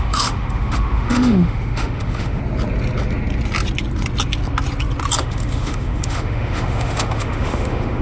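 Close-up chewing and crunching of food, with scattered short clicks, over a steady low hum.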